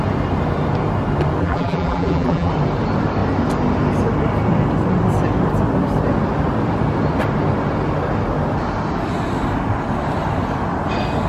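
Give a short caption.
Steady outdoor rumble of distant road traffic, with faint, indistinct talking.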